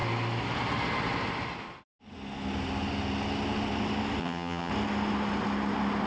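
Mid-engine Ferrari V8 sports cars driving past at low speed. First a Ferrari 360 Modena runs with a steady engine note. A short break in the sound comes about one and a half seconds in. Then a Ferrari F430 approaches, also with a steady engine note and no hard revving.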